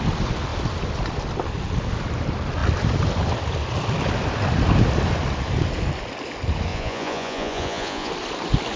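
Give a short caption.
Sea waves washing and foaming over shoreline rocks, with wind buffeting the microphone.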